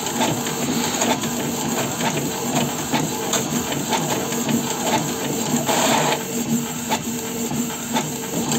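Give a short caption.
Canon G3411 and Epson L132 ink-tank inkjet printers running in fast print mode: a steady mechanical hum with a rapid fine clicking of the print mechanism.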